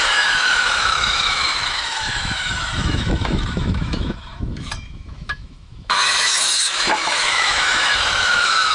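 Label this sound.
power saw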